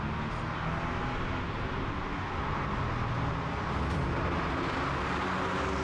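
Porsche sports car driving up the straight and passing by at speed, its engine and tyre noise swelling to the loudest point about five seconds in.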